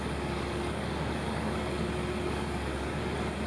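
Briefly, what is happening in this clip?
Case 580L Series 2 backhoe's turbo diesel engine running steadily as the backhoe arm digs and pushes through brush, with a few short sharp clicks.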